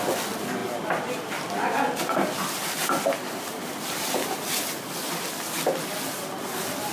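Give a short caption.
Scattered wooden knocks and clicks as a handle is worked into a cricket bat blade.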